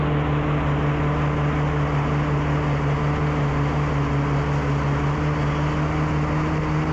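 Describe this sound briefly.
Oliver 880 tractor's six-cylinder engine running steadily under load while pulling a grain drill, heard close up, its pitch holding nearly even with small dips.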